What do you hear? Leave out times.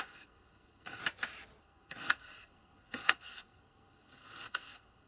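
Kitchen knife chopping an onion on a cutting board.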